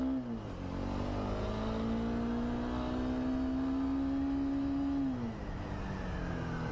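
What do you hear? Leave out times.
Honda CBR300R's single-cylinder engine under way, pulling up through the revs.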